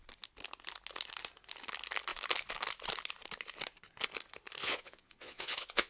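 Clear plastic bag crinkling and crackling as hands work it open to take out a small metal part, with a run of sharp crackles and the loudest snap near the end.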